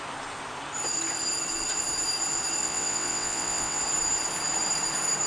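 Freight locomotives standing at rest, giving a steady mechanical noise. About half a second in, a high, steady whine joins it and holds.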